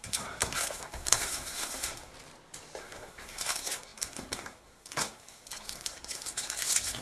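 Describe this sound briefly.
Foil wrapper of a trading-card pack being torn open and crinkled in the hands, in irregular crackling bursts.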